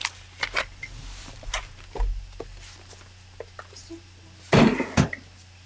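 A scrapbook album in a ring binder being handled, with light clicks and rustles of its pages and a low thud, then two loud thumps close together near the end as the album is closed and lifted away.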